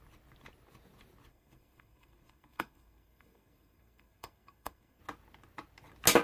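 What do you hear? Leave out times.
Small clicks and ticks of a precision screwdriver backing tiny screws out of a drone's plastic body.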